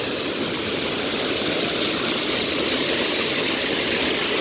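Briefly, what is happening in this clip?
Water pouring over a gristmill dam and falling down a rock ledge: a steady rushing that grows gradually louder.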